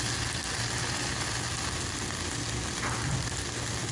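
Coconut omelette frying in oil in a pan: a steady sizzle with fine crackles, over a low steady hum.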